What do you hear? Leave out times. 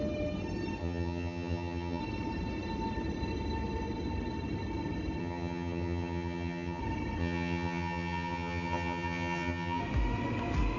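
KLIA Transit electric train at a station platform with a steady running hum.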